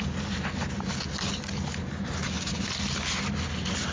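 Paper pages of a handmade junk journal rustling and crinkling as they are handled and turned by hand, in a string of short, irregular rustles.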